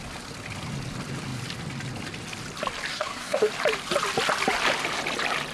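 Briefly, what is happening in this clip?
Salty water sloshing and splashing as salt is stirred into it with a perforated metal skimmer in a large aluminium pot, mixing the salt for a salt crust.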